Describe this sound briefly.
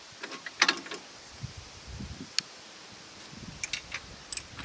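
Socket ratchet wrench clicking in quick runs as bolts on a steel trailer-tongue bracket are worked, mixed with sharp metallic clinks of tools and hardware.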